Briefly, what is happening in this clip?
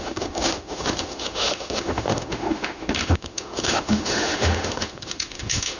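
A shipping package being unwrapped by hand: packing material torn and crinkled, with irregular rustling and small knocks and clicks.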